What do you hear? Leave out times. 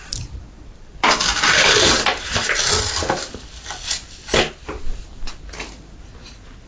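Close-miked eating of injeolmi bingsu, a cup of shaved ice, with a spoon: crunching and chewing with many crowded small clicks and scrapes.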